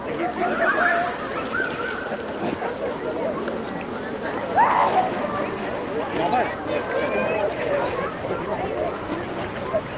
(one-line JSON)
{"title": "Oyonnax, France - Lac Genin (Oyonnax - Ain)", "date": "2022-08-28 13:30:00", "description": "Lac Genin (Oyonnax - Ain)\nDernier week-end avant la rentrée scolaire\nLe soleil joue avec les nuages, la température de l'eau est propice aux baignades\nla situation topographique du lac (dans une cuvette) induit une lecture très claire du paysage sonore.\nZOOM F3 + Neuman KM184", "latitude": "46.22", "longitude": "5.70", "altitude": "841", "timezone": "Europe/Paris"}